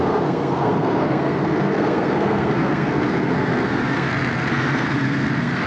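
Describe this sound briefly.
Steady rush of heavy rain and storm noise on an old film soundtrack.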